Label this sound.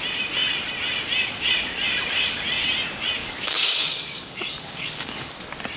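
rifle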